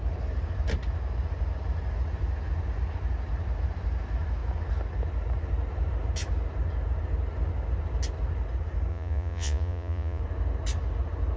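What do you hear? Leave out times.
Slow-moving BNSF double-stack intermodal freight train passing, its mid-train diesel locomotive running with a deep, steady rumble.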